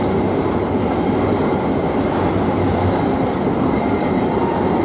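Steady low mechanical rumble with a faint high whine, heard from behind glass.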